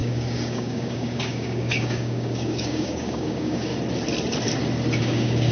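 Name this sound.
hum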